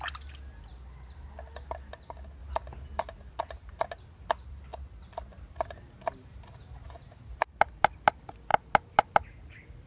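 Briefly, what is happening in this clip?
A knife chopping on a thick round wooden chopping board, cutting chilies and spring onions: single sharp strokes a little apart.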